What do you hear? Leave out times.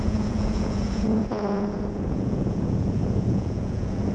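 Quadcopter's electric motors and propellers heard close up from the onboard camera: a loud, steady buzzing hum that wavers in pitch with the throttle. It briefly drops away and comes back several times, as the throttle is eased off and opened again.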